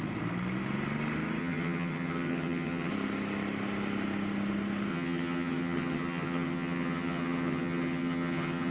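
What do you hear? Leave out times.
Antique farm tractor engine pulling a weighted stone boat.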